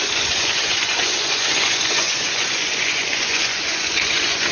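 Bicycle rolling along a gravel path: a steady gritty hiss of tyres on loose gravel, with one short click near the end.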